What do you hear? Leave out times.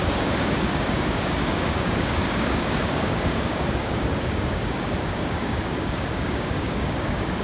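Steady road and wind noise of a moving car: an even rush with no breaks.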